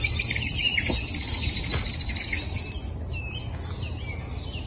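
Small songbirds singing: a fast trill of quickly repeated high notes through the first three seconds, then scattered short whistled chirps, over a low steady background rumble.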